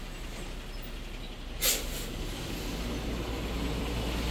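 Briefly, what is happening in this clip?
Hyundai Green City CNG city bus, with its C6GA six-cylinder engine, running at a stop.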